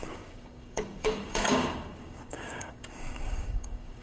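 Four quick mallet knocks on a steel bearing-pusher plate and threaded rod, the last two ringing briefly, then a short rustle of the parts being handled.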